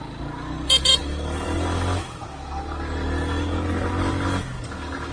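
Motorcycle engine running under way. Its note climbs, drops about two seconds in, climbs again and drops near the end. A short high-pitched sound cuts through about half a second in.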